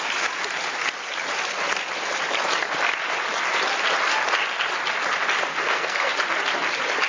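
A room full of students applauding: many hands clapping at once in a dense, steady patter.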